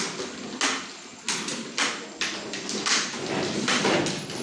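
Plastic wheels of a child's ride-on toy and a baby walker rattling and scraping over a hard stone floor, in short irregular bursts with knocks between.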